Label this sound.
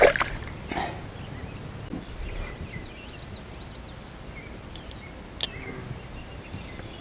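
fishing gear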